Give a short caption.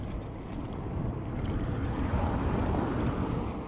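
A taxi passing close by.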